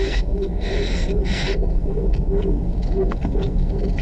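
A bird's repeated low hooting call, short even notes about two a second, with a high hiss that comes and goes above it and a couple of sharp clicks a little after three seconds in.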